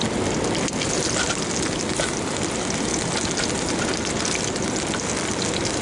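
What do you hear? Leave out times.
Minced garlic and sliced chili sizzling in hot oil in a wok: a steady hiss with fine crackling.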